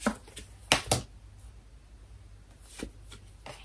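Tarot cards being handled: four short, faint card taps, two close together about a second in and one near the three-second mark, with near silence between.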